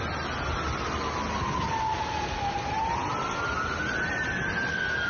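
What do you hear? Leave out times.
Torrential rain pouring onto a flooded street.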